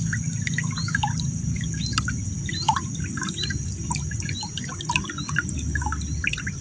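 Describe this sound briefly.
Shallow muddy water trickling and dripping at the mouth of an eel hole, a scatter of small drips and gurgles over a low steady rumble, with a steady high-pitched hum behind it.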